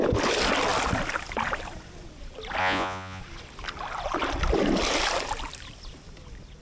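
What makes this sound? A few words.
wading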